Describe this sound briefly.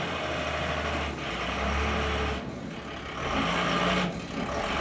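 Engine of a Mitsubishi Fuso rental box truck running steadily as the truck is driven and manoeuvred into place.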